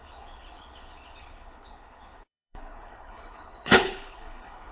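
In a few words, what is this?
bow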